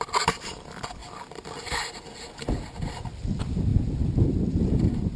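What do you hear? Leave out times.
Footsteps scuffing over gravel and dry leaves.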